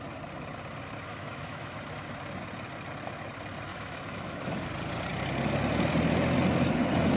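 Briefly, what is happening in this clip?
Diesel tractor engines running.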